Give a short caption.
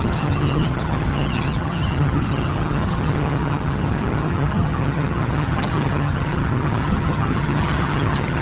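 Wind buffeting the microphone and choppy water lapping against the hull of a small boat sitting at rest.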